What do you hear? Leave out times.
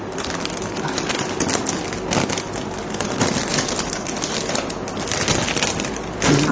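Clear plastic protective bag crinkling softly as a laptop is slid out of it.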